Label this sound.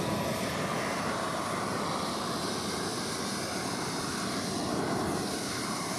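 model jet turbine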